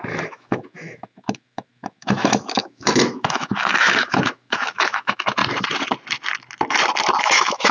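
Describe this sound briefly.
Trading card boxes being handled and unwrapped by hand: plastic wrap crinkling and tearing, with cardboard scraping and knocking against the table. The sounds come in irregular bursts.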